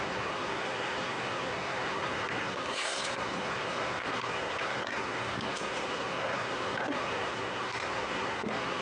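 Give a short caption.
Scattered light clicks and knocks of hands handling parts in the open hatch of a wooden RC model speedboat.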